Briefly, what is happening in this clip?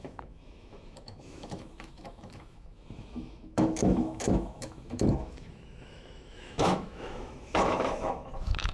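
Links of a 1/6 scale Armortek Tiger 1 model tank track clattering and clicking against each other and the wheels as the track is worked round by hand. It comes in three bouts of quick clicks.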